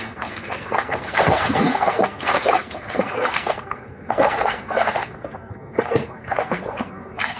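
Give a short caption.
A boxer dog wading and pawing in a shallow stream, splashing the water in irregular bursts as she tries to grab a floating ball.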